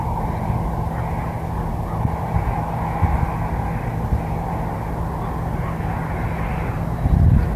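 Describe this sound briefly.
Road traffic: a steady low engine hum.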